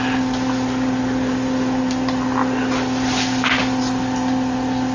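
A steady low electrical hum made of several held tones, with a faint click or two about three and a half seconds in.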